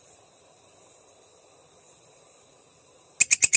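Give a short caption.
Walang kecek katydid stridulating: a fast, even train of ticks.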